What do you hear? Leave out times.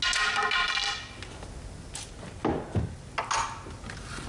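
Handling sounds of a coin and a sword.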